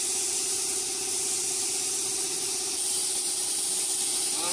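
Gravity-feed paint spray gun hissing steadily as it sprays paint onto a motorcycle side panel, over a steady low hum; the hiss gets louder about three seconds in.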